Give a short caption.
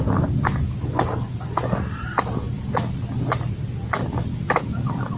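Hand blade chopping grass at the ground in a steady rhythm.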